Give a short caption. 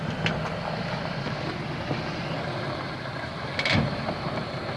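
Lifted Toyota pickup's engine running steadily at low crawl speed over rocks.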